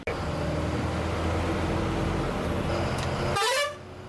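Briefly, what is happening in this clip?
A bus runs and pulls away with horn honking, heard from inside the non-AC bus.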